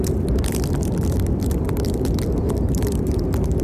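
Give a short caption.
Blizzard wind buffeting the microphone: a steady low rumble, with many faint, irregular ticks over it.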